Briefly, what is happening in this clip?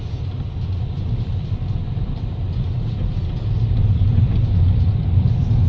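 Car interior noise while driving.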